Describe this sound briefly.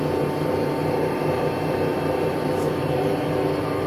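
Accurshear 61356 hydraulic power shear idling, its 10 horsepower electric motor and hydraulic pump running with a steady hum of several held tones.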